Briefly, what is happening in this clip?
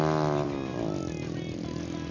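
Small 50cc chopper motorcycle's single-cylinder engine pulling away: the revs dip, climb, hold steady.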